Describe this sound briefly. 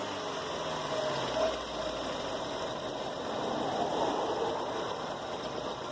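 Volkswagen Gol four-cylinder engine running with a rhythmic rattling knock. The knock is pinging from ignition timing thrown off after the timing belt jumped a tooth or two, not a rod knock.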